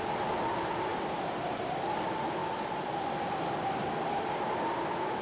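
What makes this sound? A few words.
rain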